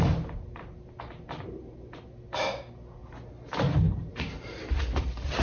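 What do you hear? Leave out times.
Heavy packed military rucksack being handled.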